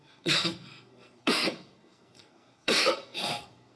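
A man coughing close to a microphone: three sharp, loud coughs about a second apart, the last followed by a smaller one.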